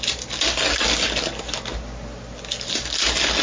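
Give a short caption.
Wrappers of Panini Prizm basketball trading card packs being torn open and crinkled by hand.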